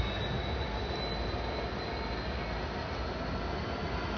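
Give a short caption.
Class 66 diesel-electric freight locomotive approaching on a freight train. Its two-stroke V12 diesel is running and grows steadily louder as it nears.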